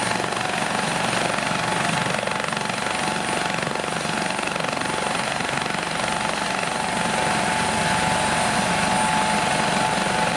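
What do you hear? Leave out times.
AS 365 Dauphin twin-turbine helicopter ground-running on the pad with its rotors turning: steady rotor and engine noise with a high turbine whine.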